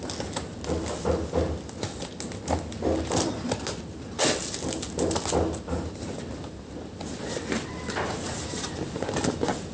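Hands handling and opening a cardboard shipping box: scattered taps, scrapes and rustles of cardboard, with one sharp, loud crack about four and a half seconds in.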